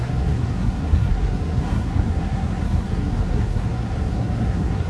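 Steady low rumble of a car cabin, with no distinct events.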